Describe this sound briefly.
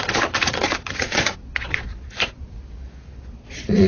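Tarot cards being handled: a quick run of crisp papery clicks as cards are worked off the deck.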